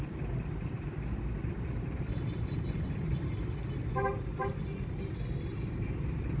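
Two short vehicle horn toots in quick succession about four seconds in, over the steady low rumble of bus engines idling.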